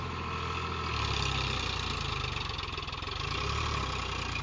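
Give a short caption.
Eicher 551 4WD tractor's diesel engine running.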